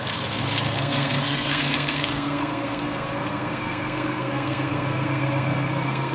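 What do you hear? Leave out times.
A vintage Hoover single tub washing machine pumping its rinse water out through the outlet spout into a stainless steel sink.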